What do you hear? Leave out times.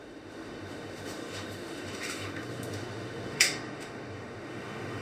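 Stainless steel bowl knocking against a steel pot.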